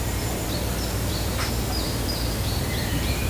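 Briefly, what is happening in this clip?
Outdoor woodland ambience: small birds singing in short repeated high phrases over a steady low background noise.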